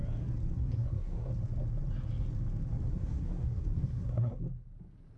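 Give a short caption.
Steady low rumble of a fishing boat under way, its motor running with wind buffeting the microphone.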